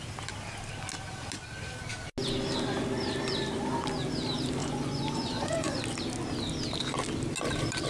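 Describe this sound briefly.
A metal ladle clinks against an aluminium soup pot in sharp, scattered clicks.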